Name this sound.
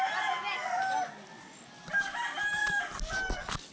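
rooster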